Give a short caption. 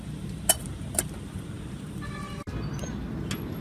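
A metal ladle clinking a few times against a steel cooking pot while stirring.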